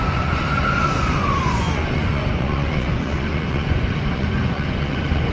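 E217-series electric commuter train starting to pull out of the platform: a steady low rumble, with a motor whine that rises and then glides down in pitch about a second or two in.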